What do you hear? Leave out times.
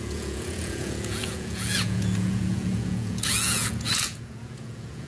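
Corded electric screwdriver whirring in runs as it drives the clutch spring bolts of a motorcycle engine, with sharp clicks now and then from its slip clutch as each bolt reaches the set tightness.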